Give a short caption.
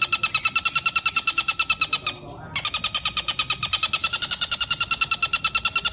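Oriental dollarbird (tengkek buto) giving its long, rapid chattering call (ngekek panjang), kept up almost without a break.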